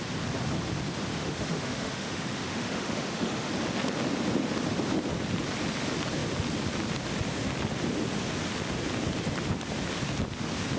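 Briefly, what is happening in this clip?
Heavy storm surf, big waves breaking and churning against a pier and seawall, with strong wind buffeting the microphone.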